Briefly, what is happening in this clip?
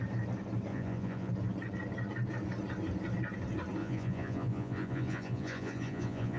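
A belt-driven cast-metal meat grinder running steadily: a motor hum with a rattle as rubbery toy balls are fed in and minced.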